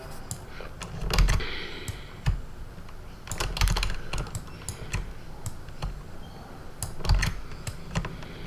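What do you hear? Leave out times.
Irregular light clicks and taps at a computer, from mouse buttons and keys, at an uneven pace with short pauses.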